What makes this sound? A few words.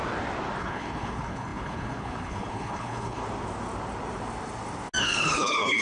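siren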